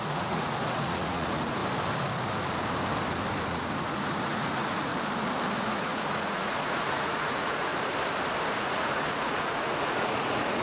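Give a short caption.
Steady, loud rush of wind over the camera's microphone during a parachute jump, an even roar with nothing else standing out.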